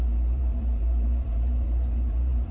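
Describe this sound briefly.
Steady low hum, like machinery running.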